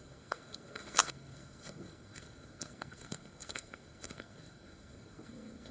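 Hands handling Play-Doh and its small plastic tubs: scattered quiet clicks and taps, the sharpest about a second in, as the clay is pulled out and pressed flat.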